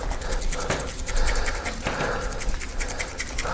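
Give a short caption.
Spice shaker being shaken over a raw pork shoulder.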